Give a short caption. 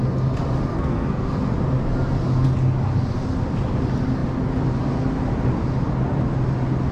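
Steady low mechanical hum with a constant drone over a rumbling noise, without pauses.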